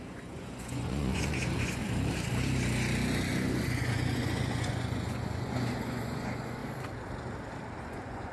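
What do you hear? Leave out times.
Road traffic.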